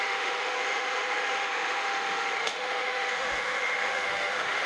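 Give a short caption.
Milling machine spindle driving an end mill through a metal plate on a side pass.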